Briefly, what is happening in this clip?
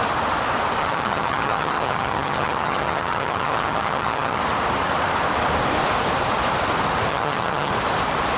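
River water pouring over a concrete weir and splashing into the pool below: a steady rush.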